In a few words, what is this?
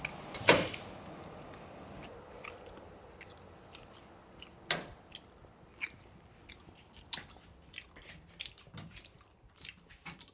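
chewing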